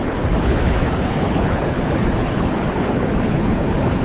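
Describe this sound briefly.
Steady, loud rush of wind buffeting the microphone over water noise, typical of a boat running along the water.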